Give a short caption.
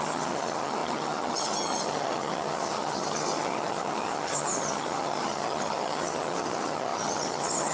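Outdoor wetland ambience.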